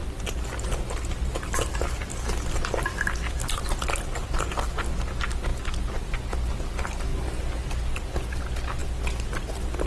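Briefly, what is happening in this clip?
Close-miked chewing of raw salmon sashimi: wet mouth sounds with many small clicks and smacks, going on steadily.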